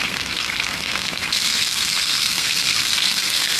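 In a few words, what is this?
frying chicken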